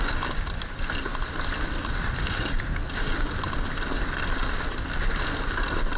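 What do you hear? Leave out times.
Mountain bike riding fast down a rough dirt trail.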